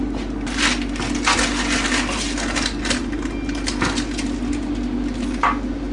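Slotted plastic spatula scraping under baked cookies on parchment paper over a metal baking tray, with scattered scuffs and taps and one sharp tap near the end. A steady low hum runs underneath.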